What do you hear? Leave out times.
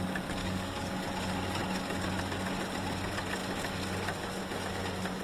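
Kubota rice combine harvester's diesel engine running steadily, with a regular low throb, as the tracked machine crawls through a soft, muddy paddy field.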